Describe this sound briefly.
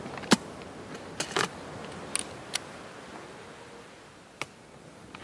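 Scattered sharp mechanical clicks and small knocks, about seven at irregular intervals.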